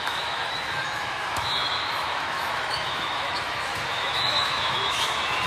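Volleyballs being hit and bouncing over the steady hubbub of a big hall full of courts, with short high squeaks of players' shoes on the court floor and voices in the background.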